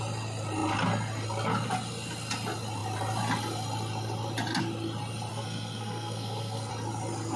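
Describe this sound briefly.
JCB 3DX backhoe loader's diesel engine running with a steady low hum, and a higher hydraulic whine that comes and goes as the backhoe arm works.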